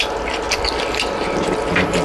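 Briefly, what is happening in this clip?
Light clicks and scrapes of utensils handling food, scattered over a steady low hum. The clicks come thicker.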